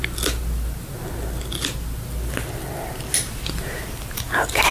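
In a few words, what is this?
duct tape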